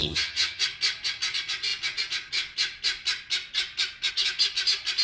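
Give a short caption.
Chickens calling.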